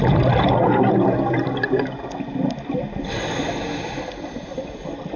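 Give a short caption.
A diver breathing through a scuba regulator underwater.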